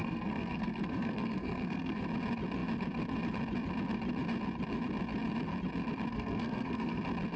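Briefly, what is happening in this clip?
LMS Black 5 steam locomotive running along the line, heard from its front buffer beam: a steady low rumble of the train on the rails that does not let up.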